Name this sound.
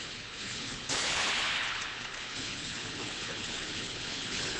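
rifle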